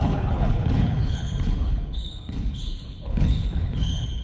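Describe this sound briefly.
Family badminton doubles rally in a large, echoing sports hall: a string of sharp racket-on-shuttlecock hits and footfalls, with sneakers squeaking on the wooden floor. Players' voices are heard a few times.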